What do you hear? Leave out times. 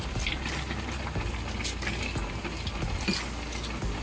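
Metal spatula stirring and tossing cabbage and vegetables in an aluminium wok, with several sharp clinks of the spatula against the pan over the steady bubbling of the boiling broth.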